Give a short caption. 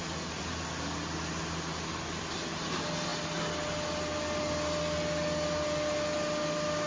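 CNC router spindle running with a steady tone while routing grooves in a wood panel, over the noise of its dust extraction.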